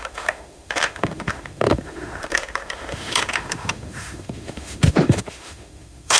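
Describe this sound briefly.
Hot Wheels car pushed by hand over plastic track and Lego baseplates: scattered light clicks, knocks and short scrapes.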